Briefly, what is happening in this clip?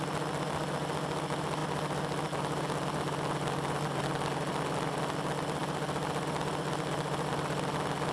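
The quadcopter's four Multistar 2212 920kv brushless motors spinning 10x4.5 propellers, heard as a loud, steady drone with a strong low hum while it hovers. It is picked up by a camera bolted to the frame, so the motors and props are close and dominate the sound.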